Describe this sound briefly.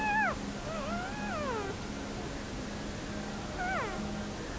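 Newborn puppies squeaking and whining: about five short, high cries that rise and fall.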